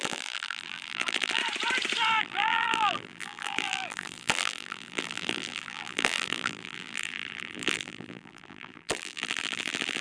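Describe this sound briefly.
Machine-gun and rifle fire on a live-fire range: long strings of rapid automatic shots overlapping with single cracks from several weapons.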